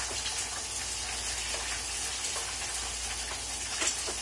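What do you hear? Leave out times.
Food frying in a wok over a gas burner, a steady sizzling hiss, with a few sharp clicks of the spatula against the pan.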